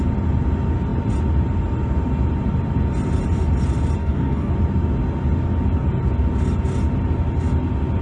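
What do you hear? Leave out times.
Cabin noise of a Bombardier CRJ-200 in flight: a steady low rumble of its rear-mounted GE CF34 turbofans and the airflow past the fuselage, with a steady high whine over it. Faint light ticks and rattles come now and then.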